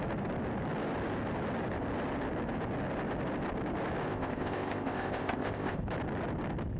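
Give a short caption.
Loud, steady freefall wind rushing over the camera's microphone during a tandem skydive, fluttering on the mic through the later part.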